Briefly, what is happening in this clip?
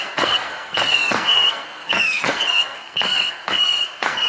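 A Raccoon Fireworks 'A Million Missiles' 300-shot Saturn missile battery firing a rapid, continuous string of missiles.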